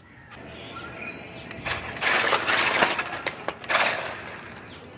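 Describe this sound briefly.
Small toy RC monster truck driving over paving stones.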